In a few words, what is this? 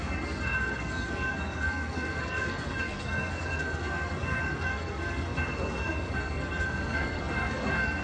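freight train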